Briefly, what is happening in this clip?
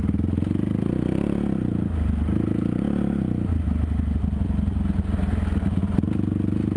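Honda TRX450R sport quad's single-cylinder four-stroke engine under way.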